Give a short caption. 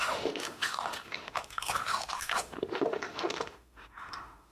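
Bites and chewing of a large macaron, its crisp shell crunching in repeated bursts with a couple of short pauses.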